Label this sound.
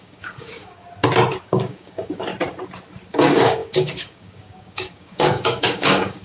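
sewing machine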